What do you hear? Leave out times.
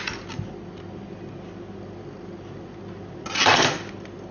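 A steady low hum with a series of knocks and clattering impacts over it.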